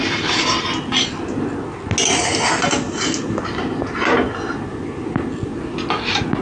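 Long metal spatula scraping and clinking against a steel serving bowl and an iron kadai while curry and fish pieces are lifted out. Faint scraping with a few sharp clinks spread through.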